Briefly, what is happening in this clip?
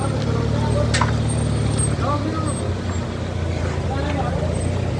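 Car engine idling and creeping along in slow traffic, a steady low hum heard from inside the cabin, with faint voices in the background.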